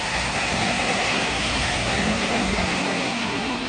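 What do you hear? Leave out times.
Traffic passing on a rain-soaked road: tyres hissing through standing water as cars and a truck go by. The swish swells and fades a few times, loudest as vehicles pass close, with a low engine hum under one of the passes.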